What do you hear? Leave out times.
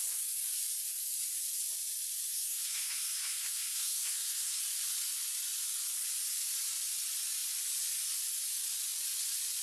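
Drywall hopper gun spraying popcorn ceiling texture: compressed air blowing through the gun gives a loud, steady hiss.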